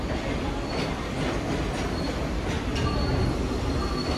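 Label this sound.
subway train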